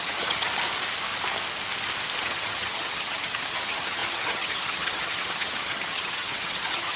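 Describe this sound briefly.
Steady rain falling: an even hiss with scattered sharp ticks.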